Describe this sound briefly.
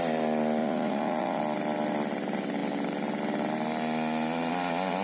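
Small petrol engine of a mini weeder (rotary tiller) running at high speed while its tines churn loose soil. The engine note wavers up and down several times as the load on the tines changes.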